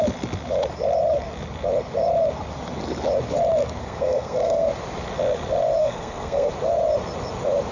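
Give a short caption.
Spotted dove cooing.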